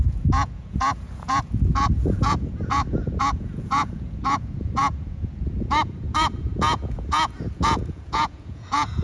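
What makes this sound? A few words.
goose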